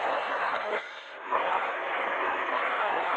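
Steady wash of sea surf against rocks, mixed with wind. It dips briefly about a second in, then comes back.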